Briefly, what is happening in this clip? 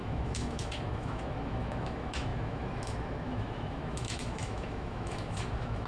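Cooked crab being broken apart by hand: the shell and legs crack and snap sharply about a dozen times, with wet squishing as the meat is pulled out, over a steady low background rumble.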